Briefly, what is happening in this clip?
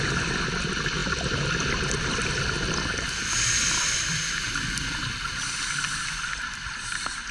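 Muffled underwater sound through a camera housing.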